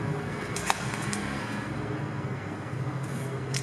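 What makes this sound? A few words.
PVC skirting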